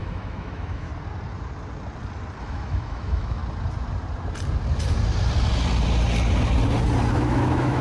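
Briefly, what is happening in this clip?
A heavy road vehicle's engine passing close by in street traffic.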